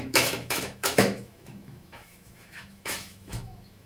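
A deck of cards being shuffled by hand. There are several quick card snaps and rustles in the first second or so, then two more about three seconds in.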